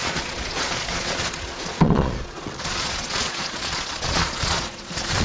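Clear plastic wrapping crinkling and rustling as it is pulled off a new aluminium radiator, with a thump about two seconds in.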